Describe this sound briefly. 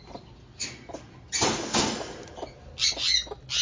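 Hen squawking in a long run of short, loud, repeated calls, the sound of a broody hen protesting at being taken off her eggs and out of her cage.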